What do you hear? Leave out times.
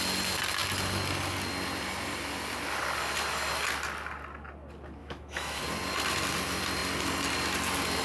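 Dyson V6 cordless stick vacuum running with its motorised floor head.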